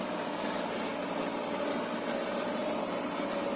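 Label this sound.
tractor engine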